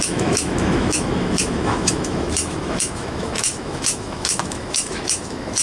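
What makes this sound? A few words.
scissors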